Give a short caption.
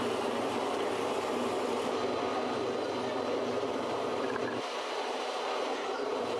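Water from a hose rushing steadily into galvanized ice-block cans, filling them for freezing, over a steady machinery hum. The sound shifts abruptly a few times.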